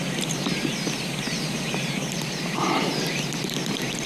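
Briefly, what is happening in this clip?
Outdoor ambience of many short, high-pitched chirping calls from small animals, repeating steadily.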